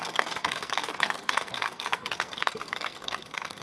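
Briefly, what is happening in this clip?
Audience applauding.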